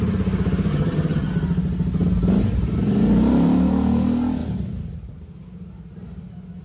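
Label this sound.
vehicle engine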